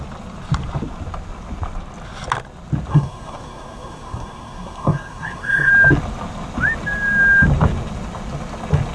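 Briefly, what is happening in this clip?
Water slapping and knocking against the hull of a small boat adrift on the sea, in irregular thuds and splashes. Short high whistles come in pairs a few times, each a quick upward flick into a held note.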